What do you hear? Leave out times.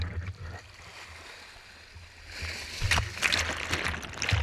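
Sea water surging and splashing over the rocks and around the camera, with several loud bursts of rushing, bubbling water as the camera goes under and comes back out.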